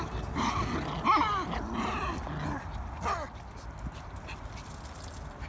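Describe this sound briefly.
Maltese dogs playing tug-of-war with a leash, making a run of short whining, yipping play noises.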